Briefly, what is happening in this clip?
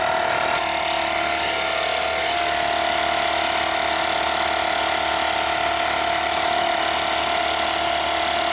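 Air compressor running steadily, filling a motorcycle tire to force its bead to seat on the rim.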